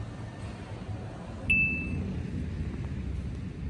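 Steady low background rumble, with one short high-pitched ding a little under two seconds in that rings briefly and fades.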